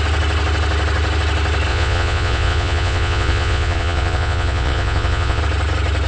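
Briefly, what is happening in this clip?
Honda NS250F's two-stroke V-twin engine idling steadily, on its first run in a long while.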